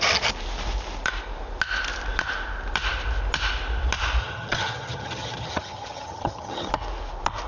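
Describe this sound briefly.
Hand pruning saw cutting through a pine branch in fast, even strokes, in two runs with a short pause between.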